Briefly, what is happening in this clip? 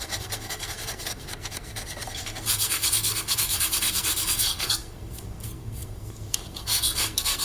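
A large Simonds multi-use file rasping back and forth across a hand-forged steel knife blade, cutting the bevels in steady repeated strokes.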